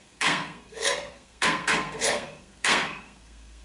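Live percussion: six sharp wooden knocks in an uneven rhythm, each ringing out briefly. The last falls about three seconds in.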